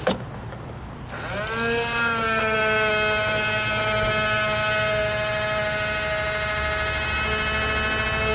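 A sharp click, then the small electric motor of a toy front-loader garbage truck starts about a second in. It winds up to a steady whine as it drives the loader arms, lifting the bin up over the cab.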